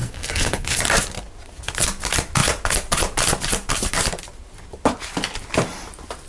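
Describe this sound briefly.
A tarot deck being shuffled by hand.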